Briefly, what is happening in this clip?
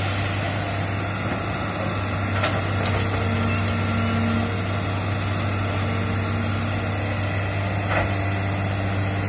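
Crawler excavator's diesel engine running steadily as it works into brush, with a few sharp cracks scattered through.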